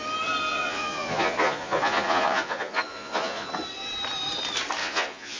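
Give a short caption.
Several hungry kittens meowing: long, drawn-out, high-pitched mews, some overlapping.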